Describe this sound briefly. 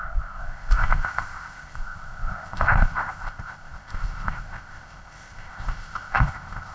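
Skis sliding and scraping over packed snow, with wind rumbling on the microphone.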